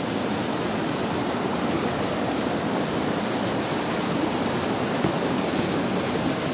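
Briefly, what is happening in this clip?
Waterfall rushing steadily, a narrow fall of water plunging into a rock-walled pool, heard as an even, unbroken rushing hiss.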